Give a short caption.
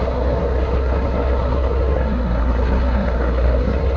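Skid steer's diesel engine running steadily as the machine backs down off a trailer.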